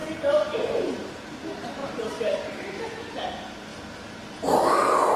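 A woman imitating an animal call into a microphone: a loud, rough, noisy cry that starts suddenly near the end, after a quieter stretch.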